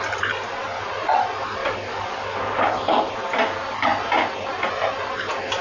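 Wooden spatula stirring vermicelli and vegetables in water in a metal pot, giving light irregular taps and knocks against the pot, the loudest about a second in.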